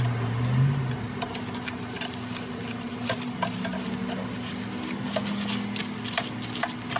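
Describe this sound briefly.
Aluminium foil crinkling and rustling faintly as foil packets are handled and unwrapped.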